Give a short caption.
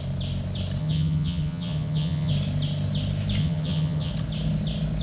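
Insects chirping without a break.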